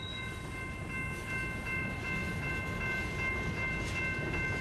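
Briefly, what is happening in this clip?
Freight cars rolling past on the track: a steady rumble of wheels on rail, with several steady high-pitched tones held over it.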